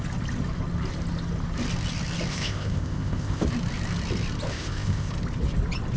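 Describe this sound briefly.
Boat motor running steadily at trolling speed, a low hum with water and wind noise.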